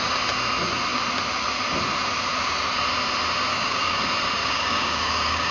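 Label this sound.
heat gun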